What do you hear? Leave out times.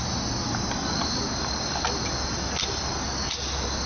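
Crickets and other insects chirring steadily and high-pitched. Over them come a dozen or so short, sharp clicks and clacks of a semi-automatic pistol handled empty in reload practice.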